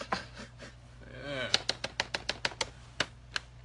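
A quick run of about ten sharp, light clicks, roughly six a second, starting about halfway through and lasting nearly two seconds, after two short bits of voice.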